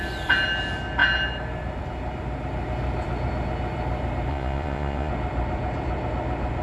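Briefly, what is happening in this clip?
Siemens Charger diesel locomotive pulling into a station.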